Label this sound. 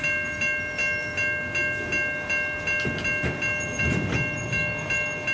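freight train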